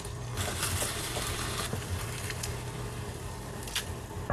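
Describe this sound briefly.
Egg cooking in a square tamagoyaki pan: sizzling and a silicone spatula scraping and stirring, broken by several sharp knocks of the pan and utensils.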